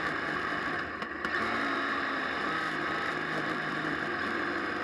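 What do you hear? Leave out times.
Motorcycle engine running under way with wind rushing over the bike-mounted camera.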